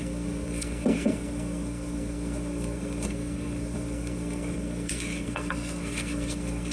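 Carving knife paring small slivers from a basswood figure, with scattered light clicks and knocks of the knife and wood being handled, two louder knocks close together about a second in. A steady low hum runs underneath.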